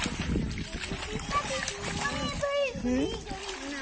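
Pond water splashing and sloshing around people wading and swimming, with voices calling over it.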